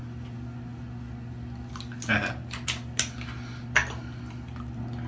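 Aftershave bottle being uncapped and handled: four short clicks and taps between about two and four seconds in, over the steady low hum of an electric fan.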